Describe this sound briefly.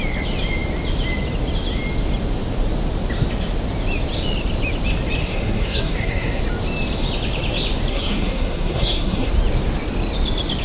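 Forest birdsong: several small birds chirping and trilling, including a quick rattling trill, over a steady low rumble of background noise.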